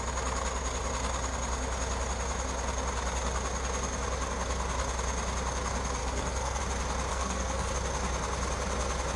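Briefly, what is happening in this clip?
Shantui SD22 bulldozer's diesel engine running steadily under load as the crawler pushes dirt with its blade.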